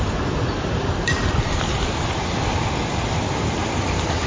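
Steady low rumble of wind across the microphone, with two faint clicks a little over half a second in.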